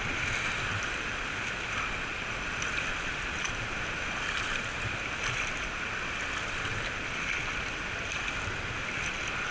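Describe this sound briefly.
Whitewater of a river rapid rushing steadily around an inflatable kayak, with scattered small splashes and drips from the paddle strokes.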